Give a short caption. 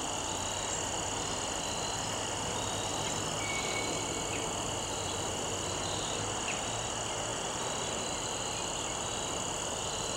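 A steady chorus of crickets and other insects over the low running of a slowly approaching diesel locomotive.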